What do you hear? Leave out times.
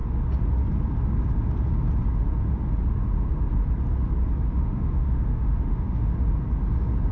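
Steady cabin noise inside a Boeing 737 MAX 9 on final approach, heard from a window seat: a constant low rumble of the CFM LEAP-1B engines and airflow over the extended flaps, with a faint steady hum above it.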